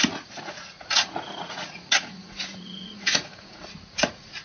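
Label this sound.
shovel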